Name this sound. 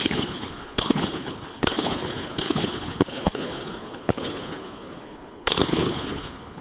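firework battery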